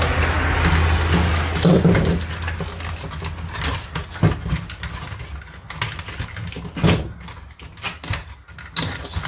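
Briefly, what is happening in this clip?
Scattered plastic clicks and knocks from hands fitting wires and parts into the opened plastic shell of a Nerf Vulcan toy blaster.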